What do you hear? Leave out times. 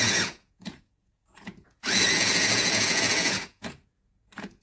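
Tenwin electric pencil sharpener, set to its smaller point-angle, sharpening a graphite pencil.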